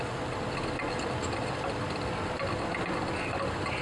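Glass flask stirred on a magnetic stirrer: a faint steady background with a few light, irregular ticks, like the stir bar knocking against the glass.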